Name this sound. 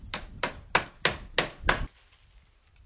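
wooden hutch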